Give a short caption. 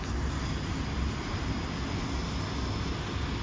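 Steady cockpit drone of an ATR 72-600's twin PW127-series turboprop engines and propellers with airflow, heard on final approach.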